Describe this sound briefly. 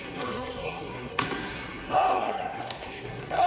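Badminton rally in an echoing sports hall.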